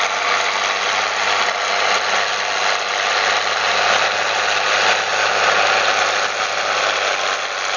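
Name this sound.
tractor engine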